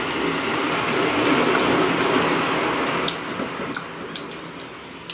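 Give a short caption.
Tempering spices (mustard seeds, cumin seeds, black pepper, curry leaves) sizzling in hot ghee in a clay pot, stirred with a wooden spatula, with many small sharp crackles throughout.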